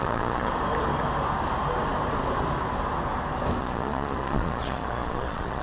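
Steady outdoor vehicle and traffic noise from around a parked car, with a soft thump a little past halfway.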